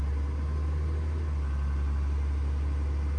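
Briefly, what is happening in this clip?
First-generation Dodge Ram's 5.9-litre Cummins 12-valve inline-six turbo diesel running under way, heard from inside the cab.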